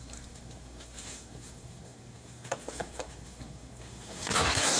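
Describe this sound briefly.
A corgi nosing and pawing at a puzzle dog toy: light scraping and rubbing with a few small clicks.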